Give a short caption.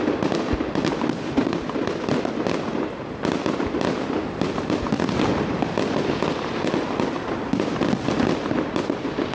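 Aerial fireworks display: a dense barrage of shells bursting, many sharp bangs in quick succession, overlapping with few pauses.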